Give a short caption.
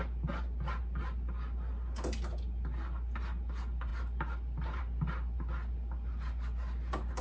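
A spatula scraping tomato sauce out of a plastic mixing bowl in many short strokes, over a steady low hum.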